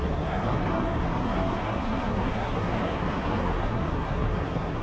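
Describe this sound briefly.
Mitsubishi Challenger four-wheel drive's engine running steadily as it drives up a dirt trail, heard from the front of the vehicle with a constant low drone.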